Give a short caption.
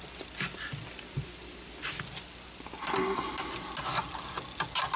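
Scattered faint clicks and taps of model kit parts being handled and pressed into place on the X-Wing model's rear fuselage frame.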